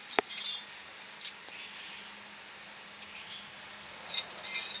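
Small metal engine parts clinking as they are handled on a work surface. There is a sharp click about half a second in, a few light clinks, then a quick run of clinks near the end.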